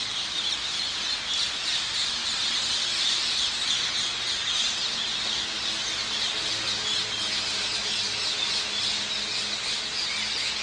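A flock of hundreds of rose-ringed parakeets screeching at a communal roost: a dense, unbroken chorus of shrill overlapping calls.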